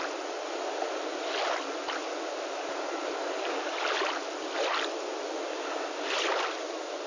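Small waves lapping faintly on a sandy shore: a steady soft hiss with a gentle wash swelling and fading every second or two.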